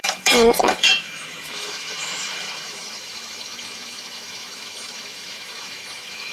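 Chili sambal paste simmering in oil in a wok: a faint, steady sizzle and bubbling hiss as the paste cooks down until its oil separates to the top. Near the start a metal spoon stirs and clinks against the wok.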